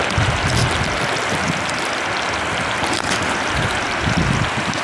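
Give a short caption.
Shallow seawater washing steadily over a sandy beach, with low gusts of wind on the microphone and a few sharp clicks of handling.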